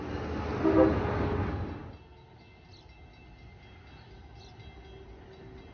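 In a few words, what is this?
passing train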